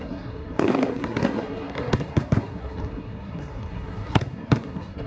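Fireworks display: a run of sharp bangs, with a dense crackling burst about a second in and several loud single reports later.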